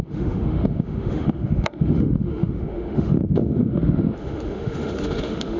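BMX bike rolling over pavement: a steady low tyre rumble, broken by several sharp knocks and clatters from the bike, the last ones near the end.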